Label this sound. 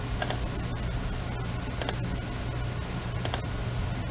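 computer mouse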